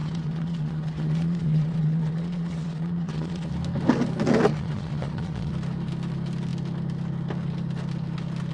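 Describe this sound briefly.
Car engine running at idle, heard from inside the cabin, its hum rising and falling gently a few times as the car inches forward in stop-and-go traffic.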